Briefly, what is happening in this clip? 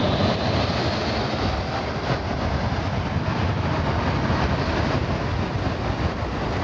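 Boeing 737 jet engines running up to takeoff thrust, a loud steady roar of jet blast.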